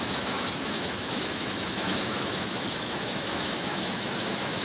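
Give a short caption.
Jacquard rapier loom weaving at speed: a loud, steady, fast mechanical clatter that runs without a break.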